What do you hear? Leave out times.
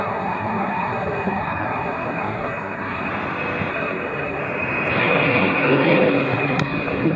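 Boeing 767-300 freighter's twin turbofan engines at takeoff power as it climbs away.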